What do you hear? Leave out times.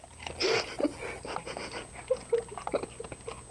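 A dog crunching and chewing a raw carrot, loudly.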